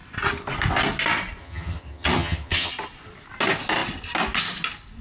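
Billhook, sword and shield clashing in a medieval sparring bout: irregular sharp metallic clanks and knocks, coming in quick clusters with short gaps between.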